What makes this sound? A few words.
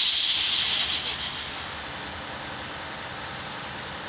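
hiss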